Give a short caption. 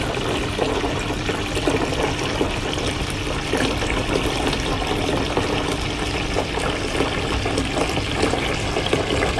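Steady running and splashing water, like a fountain or small waterfall.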